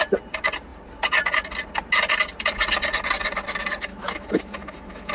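Ratchet clicking in quick runs, with some metal rubbing, as a Torx tool loosens the exhaust clamp bolt on a motorcycle's resonator; the clicks are densest from about a second in until about four seconds in.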